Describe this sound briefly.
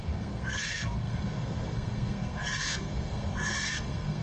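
Barn owl calling.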